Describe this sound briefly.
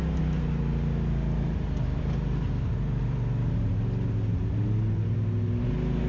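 Off-road vehicle engine running under load, its pitch rising and falling several times as the throttle is opened and eased off.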